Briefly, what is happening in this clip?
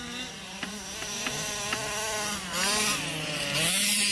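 Small two-stroke engine of a 1/5-scale gas RC car buzzing, its pitch wavering.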